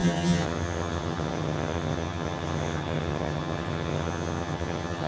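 Steady outdoor background noise, an even hiss with a faint high whine that comes and goes, after a few short loud bumps in the first second.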